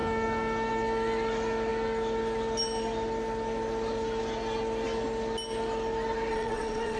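Marching band's brass section, sousaphones, trumpets and horns, holding one long sustained note that comes in sharply and stays steady, with a brief dip about five and a half seconds in.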